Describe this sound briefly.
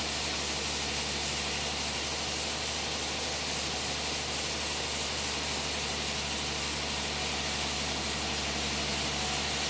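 Large log band saw running steadily at a sawmill, its blade cutting lengthwise through a trembesi (rain tree) log, with a deep motor hum.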